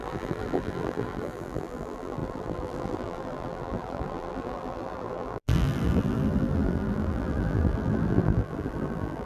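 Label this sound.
diesel train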